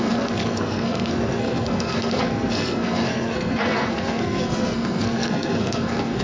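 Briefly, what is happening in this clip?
Bamboo sushi rolling mat handled and pressed by gloved hands.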